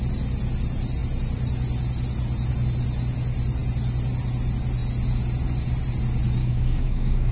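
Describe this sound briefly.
A dense chorus of insects making a steady high-pitched buzz, over a low steady hum.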